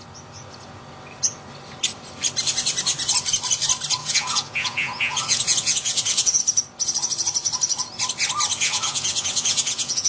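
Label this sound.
sunbird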